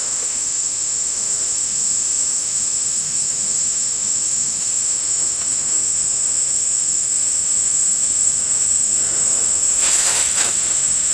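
Steady, high-pitched drone of a summer insect chorus. Footsteps crunching in dry leaf litter begin near the end.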